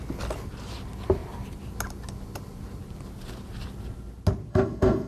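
Hammer driving a nail through a rubber conveyor belt into a wooden plank: a few faint clicks, then about five quick, sharp strikes near the end.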